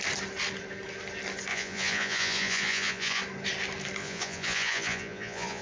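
Hand kneading soft, oiled wheat chapati dough in a plastic bowl: irregular squishing and pressing of the dough against the bowl, with one sharp click near the end.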